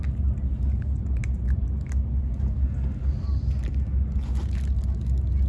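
Cats chewing and crunching dry kibble: scattered small crunches over a steady low rumble.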